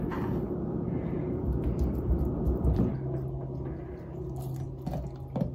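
Soft squishing and faint light taps of hands pressing and spreading grated boiled carrot over a salad layer.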